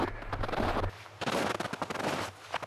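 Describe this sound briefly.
Footsteps crunching in cold, powdery snow: a long run of crisp crunches that grow steadily fainter as the walker moves away.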